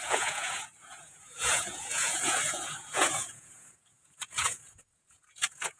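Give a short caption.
Maize leaves being torn off the stalks by hand: dry and green leaves rustling and tearing in irregular bursts, with short snaps between.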